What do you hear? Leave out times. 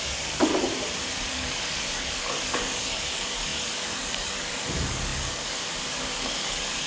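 Food sizzling in a hot wok, a steady hiss, with a spatula knocking and scraping against the pan now and then as it is stirred.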